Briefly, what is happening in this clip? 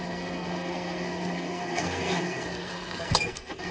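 Small electric-driven winch of a tripod drop-hammer pile driver running with a steady hum while it hoists the hammer.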